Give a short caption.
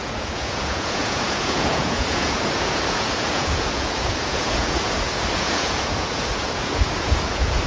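Sea waves washing against a rocky shore, a steady rush of surf.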